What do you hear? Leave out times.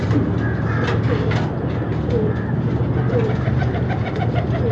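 Domestic pigeons cooing.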